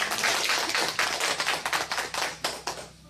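An audience clapping, many hands together, dying away about two and a half seconds in.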